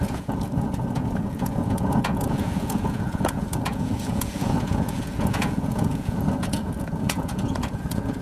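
Wood fire burning hard in a titanium wood stove with the flue drawing well: a steady low roar with many sharp crackles and pops.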